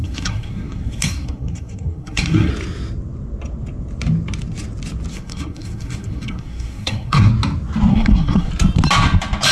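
Small clicks, knocks and metallic clatter as a screwdriver works on a steel electrical box mounted on a metal strap, getting busier and louder a little past halfway.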